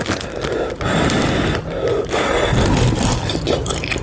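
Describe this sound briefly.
Close-miked eating sounds: a person chewing and biting sticky rice and green papaya salad (som tam), with many small wet mouth clicks.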